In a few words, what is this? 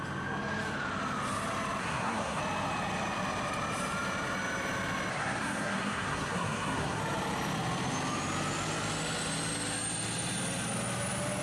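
fire truck siren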